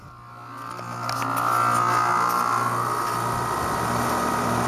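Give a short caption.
Knocks and rustles of the camera being handled.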